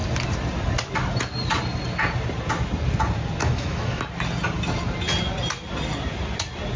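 Heavy cleaver chopping through a goat head on a wooden log chopping block: about a dozen sharp chops at uneven intervals, roughly one every half second. A steady low rumble runs underneath.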